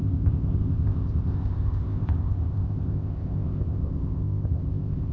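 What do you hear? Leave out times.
Boat engine running steadily: a constant low rumble with a hiss of wind and water over it.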